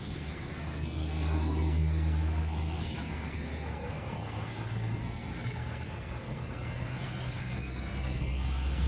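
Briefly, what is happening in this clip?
Road traffic: car and bus engines rumbling as vehicles pass and pull away, swelling and fading.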